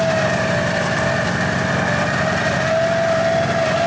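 Off-road recovery rig running steadily with a steady whine that rises slightly near the end, as a winch pulls a rolled rock buggy back onto its wheels.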